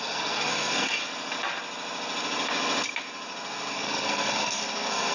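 A steady mechanical running noise that swells in level twice, broken by four sharp knocks, the clearest about one and a half and three seconds in.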